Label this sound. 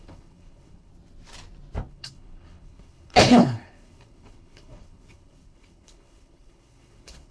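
card pack wrapper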